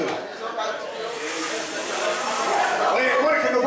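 Indistinct voices of people talking in a room, with a steady high hiss from about a second in to about three seconds.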